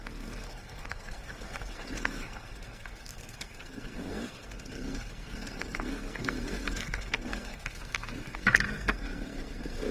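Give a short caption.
KTM two-stroke enduro motorcycle engine running at low speed over rocks.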